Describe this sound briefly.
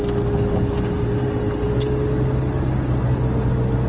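Car driving on a town road, heard from inside the cabin: steady engine and tyre rumble.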